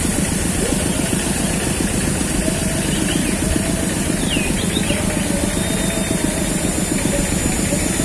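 A steady low rumble, even throughout, with a few faint high chirps about halfway through.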